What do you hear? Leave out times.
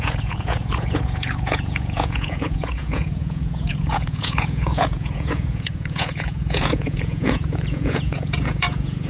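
Close-up eating sounds: a person chewing and crunching chicken feet and raw vegetables, with frequent short wet clicks and smacks. A steady low rumble runs underneath.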